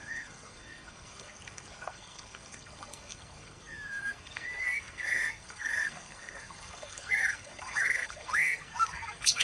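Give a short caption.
Stream flowing steadily, with birds calling over it.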